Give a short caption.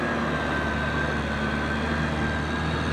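Kubota M6040 tractor's diesel engine running steadily under load as its wheels churn through flooded mud and water.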